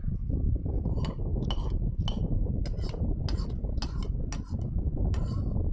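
Metal spoon and fork clinking and scraping against a ceramic bowl while eating, a run of about a dozen sharp clinks starting about one and a half seconds in, over a steady low rumble.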